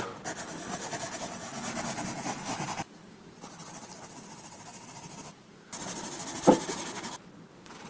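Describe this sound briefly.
Pencil scratching on paper in irregular sketching strokes, some short and sharp, some drawn out, with brief pauses between.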